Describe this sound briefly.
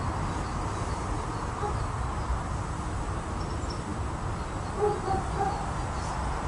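Steady low outdoor background rumble.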